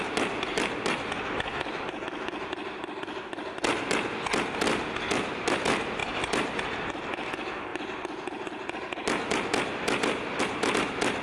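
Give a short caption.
ZI-shaped firework cake firing a continuous barrage: a steady rushing hiss of shots going up.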